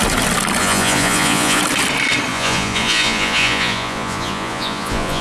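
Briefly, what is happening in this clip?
Water pouring steadily from a stone fountain spout, with voices in the background.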